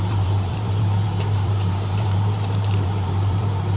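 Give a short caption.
Origami paper being handled and creased by hand: faint, scattered light crinkles and ticks over a steady low hum.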